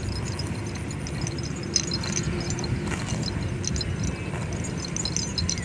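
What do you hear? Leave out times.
Cow grazing up close: faint crisp tearing and crunching as it crops and chews the grass, in scattered short clusters over a low steady rumble.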